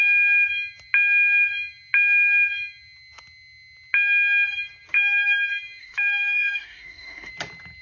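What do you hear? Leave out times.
System Sensor MASS horn strobe sounding an 800 Hz tone, pulsed by the fire alarm panel in the code-3 temporal pattern.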